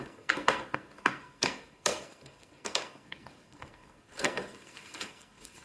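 Hands handling the plastic-framed motor-protection filter and open dust compartment of a Bosch Series 2 bagged vacuum cleaner: about ten sharp plastic clicks and taps at uneven intervals.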